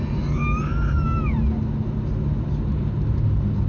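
Airliner cabin noise, a steady low rumble, as the plane rolls along the runway after landing. About half a second in, a brief high cry rises and then falls away.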